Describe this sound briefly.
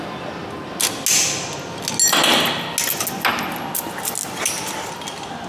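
Metal hand tools and parts being handled and set down.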